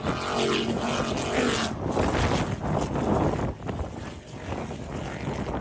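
Distant offshore racing powerboat engines running at speed as the boats round a turn, with gusty wind buffeting the microphone. A steady engine tone is clearest between about half a second and one and a half seconds in.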